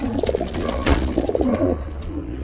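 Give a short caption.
Punjabi pigeons cooing in a cage, low and wavering.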